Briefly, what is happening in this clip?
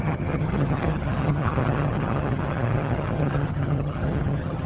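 Yamaha FZR1000 inline-four motorcycle engine running steadily on the move, mixed with heavy wind noise on the microphone.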